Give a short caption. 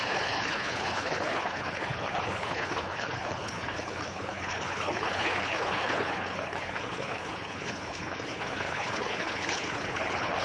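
Small sea waves washing against a rocky shore.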